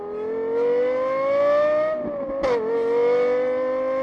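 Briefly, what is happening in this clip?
Lexus LFA's V10 engine accelerating hard at full throttle, its pitch rising steadily through the gears.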